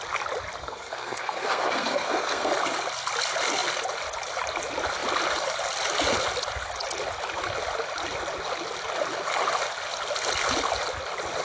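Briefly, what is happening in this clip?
River water flowing and trickling, with irregular splashes of water scooped up by hand to wash the face.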